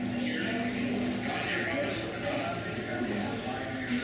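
Indistinct voices of people talking in a large room, with a low steady hum that stops about one and a half seconds in.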